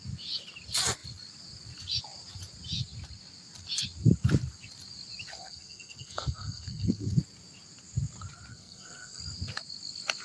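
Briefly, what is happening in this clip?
A steady, high-pitched insect chorus chirring in grassy fields, with scattered low thumps and a few short chirps over it.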